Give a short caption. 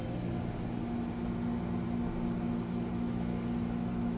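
Newark AirTrain monorail car running between stations: a steady electric motor hum over low rumble.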